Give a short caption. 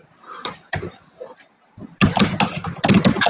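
Typing on a computer keyboard in bursts of rapid key clicks, broken by short pauses.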